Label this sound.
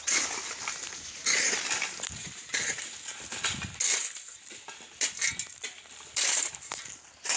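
hoe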